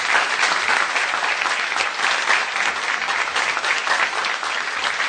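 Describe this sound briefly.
Audience and people standing at the front applauding: steady, sustained hand clapping from a group.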